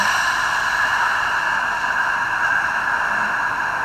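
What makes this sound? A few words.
exhalation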